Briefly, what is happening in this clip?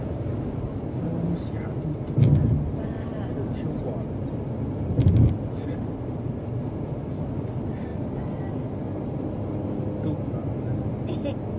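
Steady road and engine noise inside a moving car's cabin.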